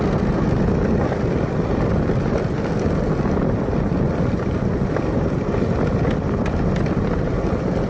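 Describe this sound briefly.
Motorcycle engine running steadily under way, with continuous low road and wind noise as it rides a rough dirt track.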